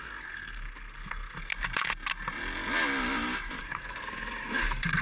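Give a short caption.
Dirt bike engine revving up and down as it is ridden over a rough trail, with frequent sharp knocks and rattles from bumps.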